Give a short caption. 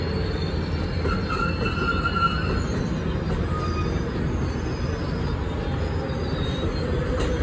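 Amtrak Superliner double-deck passenger cars rolling slowly past, with a steady low wheel-on-rail rumble and faint high wheel squeals coming and going.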